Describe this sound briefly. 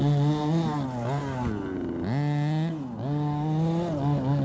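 1/5-scale King Motor T-1000 gas RC truck's small two-stroke engine revving up and down over and over as it is driven, its pitch rising and falling with short steady stretches in between.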